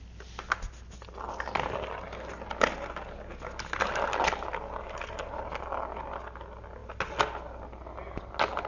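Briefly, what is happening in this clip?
A cat playing with a plastic circular ball-track toy: irregular clicks and knocks on the plastic, with crinkly rustling in between.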